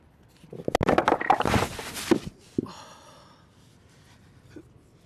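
Heavy rounded beach rocks falling off a balanced stack and crashing and grinding onto the stones below, a loud clattering run of knocks lasting about a second and a half, with one last knock just after.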